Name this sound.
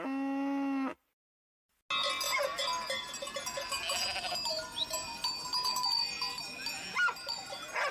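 farm animals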